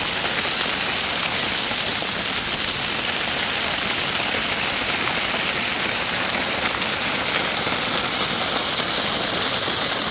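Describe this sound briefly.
Water gushing from an outlet atop a concrete wall and splashing down a concrete channel: a steady, loud rushing.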